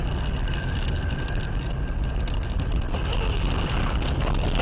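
Car engine and road noise heard from inside the cabin, a steady heavy low rumble. Near the end a loud rushing hiss comes in as the car runs off the road into the snowbank.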